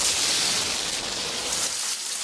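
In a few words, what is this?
noise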